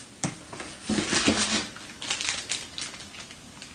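Packaging rustling and items being handled in a box, with a few light knocks near the start and a longer rustle from about one to two seconds in.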